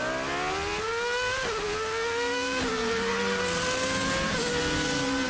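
Car engine accelerating hard up through the gears: its pitch climbs steadily and drops sharply at each of three upshifts, one per second or so.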